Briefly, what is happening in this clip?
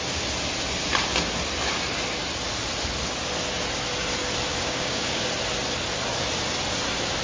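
Steady rush of water falling in a cascade on a mountain river, an even hiss with no change in level.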